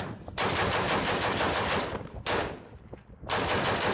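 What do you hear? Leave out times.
Semi-automatic Polish DPM light machine gun, a modernized DP-28 in 7.62×54R, being bump fired off its bipod.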